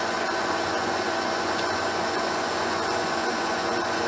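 Metal lathe running with the carriage on power feed, the tool taking a cut in a mild-steel ring: a steady machine hum and cutting noise at an even level, with a few constant tones through it.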